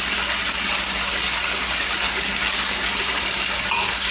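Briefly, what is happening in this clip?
Steady hiss of browned beef short ribs with sliced onions and green peppers sizzling in a skillet on the stove.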